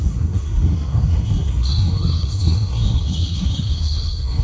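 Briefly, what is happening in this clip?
Basketball shoes squeaking on a hardwood gym floor as players run, cut and stop: many short, high squeaks scattered throughout. A steady low rumble sits underneath.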